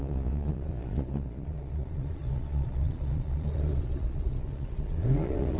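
A 400 hp Ford Mustang's 5.0 V8 rumbling at low revs, heard from inside the cabin. Near the end it revs up with a rising pitch as the car accelerates.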